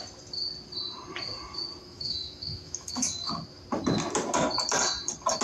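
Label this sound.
hand tools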